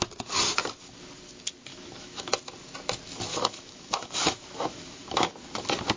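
Hands handling a plastic doll playset in its cardboard packaging tray: irregular rustling, scratching and small clicks of plastic and cardboard, with brief louder rustles about half a second in and again near the middle.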